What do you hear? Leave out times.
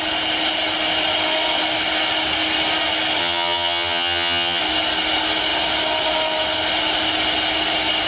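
Multi-spindle CNC wood router running, its spindle milling a relief carving into a fibreboard door panel: a steady, even machine noise with a held tone over the hiss of the cut.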